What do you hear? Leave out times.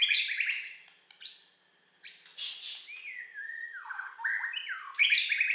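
Bornean white-rumped shama (murai batu) singing.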